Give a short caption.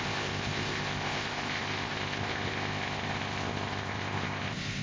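Piper Pacer light taildragger's engine and propeller running on the runway.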